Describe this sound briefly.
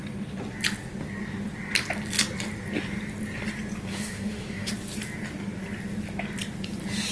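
A person eating rice mixed with mashed taro leaves by hand, with wet smacking and chewing and scattered short sharp smacks.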